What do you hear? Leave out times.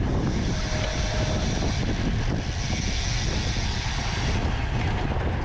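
Wind buffeting the microphone of a camera on a racing bicycle at speed, a steady heavy rumble.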